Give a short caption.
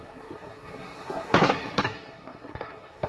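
Aerial firework shells bursting overhead.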